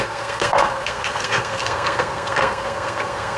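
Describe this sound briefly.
Roll of half-inch galvanized hardware cloth being unrolled by hand: irregular light metallic clicks and rattles of the wire mesh.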